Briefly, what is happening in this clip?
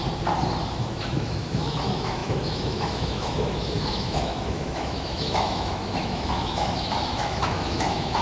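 Friesian horse's hoofbeats, faint and repeated, as it moves in harness pulling a carriage over the sand footing of an indoor arena.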